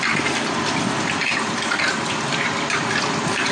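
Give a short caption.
Tap water running steadily into a sink.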